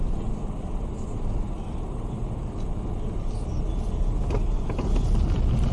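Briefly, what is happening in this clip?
Car road and engine noise heard through a dashcam inside the cabin, a steady low rumble.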